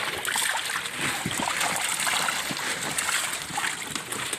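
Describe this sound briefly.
Densely crowded fish thrashing at the surface of a lifted net in a floating net cage, making a continuous churning splash of water broken by many quick slaps.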